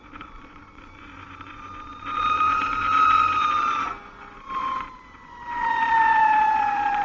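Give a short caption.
Fire engine's siren on a slow wail, its pitch rising and falling in long sweeps, with loud horn blasts sounded over it: three long blasts with short ones between.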